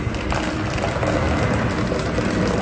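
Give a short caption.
Liquid pudding batter being poured into a caramel-lined flan mold, a steady splashing trickle over a steady low hum.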